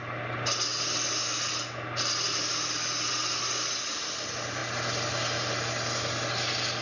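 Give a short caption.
Rikon 70-100 mini lathe running with a steady motor hum while a turning tool cuts a spinning denim micarta blank, giving a continuous scraping, rasping cutting noise that breaks off briefly a few times.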